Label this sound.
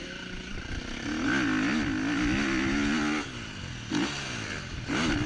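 motorcycle engine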